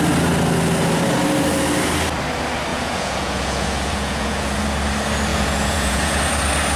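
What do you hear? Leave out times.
Heavy prime mover truck's diesel engine running as it hauls an oversize mining dump truck on a low-loader, mixed with road traffic noise.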